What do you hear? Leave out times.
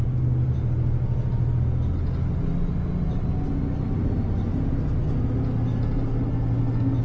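Interior of a Nova LFS hybrid-electric city bus: it stands with a low hum.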